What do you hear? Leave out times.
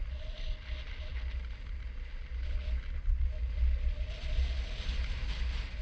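Wind buffeting the action camera's microphone as a snowboard runs down a groomed slope, a steady low rumble, with the board scraping over packed snow.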